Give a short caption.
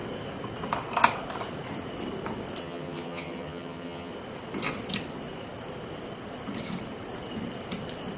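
Metal clinks and taps of hand tools against the steel parts of a manual animal hair clipper.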